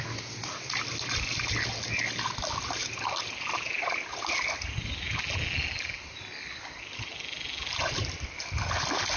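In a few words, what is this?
dog splashing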